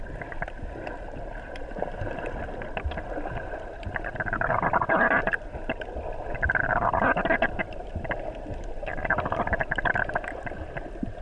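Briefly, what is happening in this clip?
Muffled underwater sound of water moving past a submerged camera, with five louder rushing bursts.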